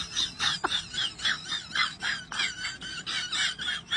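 High-pitched, squealing laughter: short giggles repeated about four times a second.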